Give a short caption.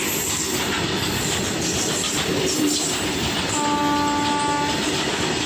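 Open box wagons of a freight train rolling past close by, wheels rumbling and clattering on the rails.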